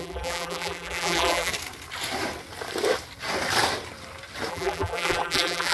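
Wet cement slurry splashing and sloshing as it is poured from buckets and spread over fresh concrete, in a series of short splashes.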